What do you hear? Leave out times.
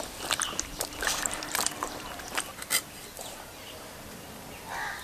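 Moringa drumstick pods being cut into lengths with a blade.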